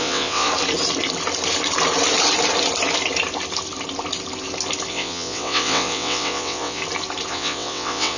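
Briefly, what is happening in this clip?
A steel ladle stirs thin meat curry in an open aluminium pressure cooker, the liquid sloshing, with small scrapes and knocks against the pot.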